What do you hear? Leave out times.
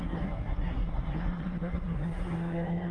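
Toyota AE86's 20-valve four-cylinder engine pulling under load, heard from inside the cabin.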